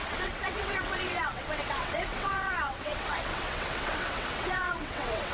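Heavy rain pouring down steadily on a campsite, a dense, even rush of water falling on the camper, its awning and wet pavement.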